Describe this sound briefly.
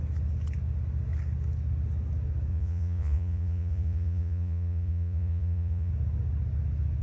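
A steady low rumble.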